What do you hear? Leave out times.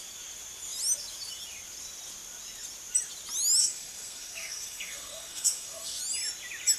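Small birds chirping and calling over and over in short notes and quick rising or falling whistles, over a steady high insect buzz.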